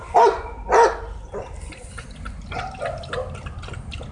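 Pit bull puppy barking three short times in quick succession in the first second, then quieter sounds of a puppy lapping and splashing water in a cooler.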